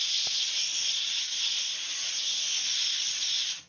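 Kärcher SC4 steam cleaner hissing steadily as its nozzle jets steam onto the floor, breaking off for a moment near the end.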